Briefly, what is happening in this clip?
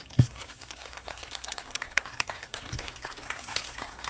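Scattered applause from a small audience.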